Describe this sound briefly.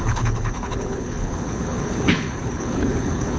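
Coin scratching the coating off a paper lottery scratch-off ticket, with runs of short rapid strokes and an occasional sharper click.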